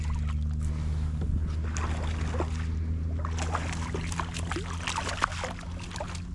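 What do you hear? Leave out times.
Small snook hooked on rod and reel, thrashing and splashing at the surface as it is reeled in.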